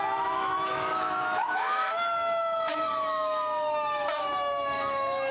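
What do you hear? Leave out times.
Several fire truck sirens sounding together as the trucks pass.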